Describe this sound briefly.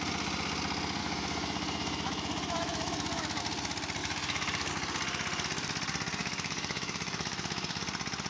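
Captain 20 HP mini tractor's diesel engine running steadily.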